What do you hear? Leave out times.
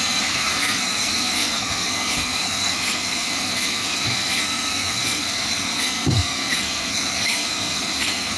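Vertical band sawmill running and cutting wood: a steady hissing noise with a thin high whistle, and a few knocks.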